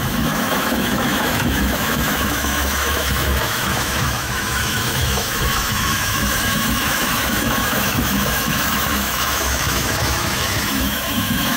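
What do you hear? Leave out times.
Hornby R2359 Black 5 OO gauge model steam locomotive running round a layout loop on DC: a steady whirr of its small electric motor and the rattle of its wheels on the track.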